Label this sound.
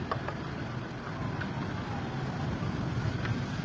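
hail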